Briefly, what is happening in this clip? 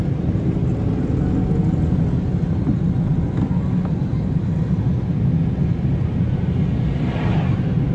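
Small car's engine and tyre noise heard from inside the cabin as it drives along a street.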